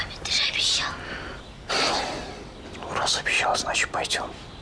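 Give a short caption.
Whispered speech: several short hushed phrases with pauses between them.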